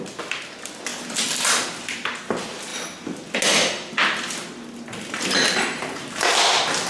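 Footsteps scuffing and crunching over a floor strewn with debris, with irregular knocks and scrapes. The loudest is a longer scrape about two-thirds of the way in.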